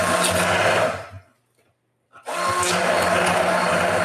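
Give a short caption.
Handheld immersion blender running in a stainless steel saucepan, pureeing cooked sweet potatoes.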